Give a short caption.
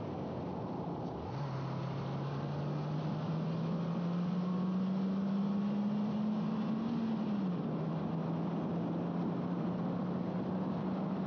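2011 Honda Fit Sport's 1.5-litre four-cylinder engine running hard at high revs on track, over a steady rush of noise.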